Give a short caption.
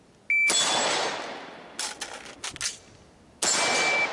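A shot timer beeps, and an AR-style rifle fires one shot at once.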